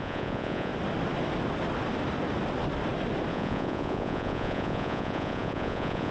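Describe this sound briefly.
Wind rushing over the microphone of a camera riding on an RC glider in flight.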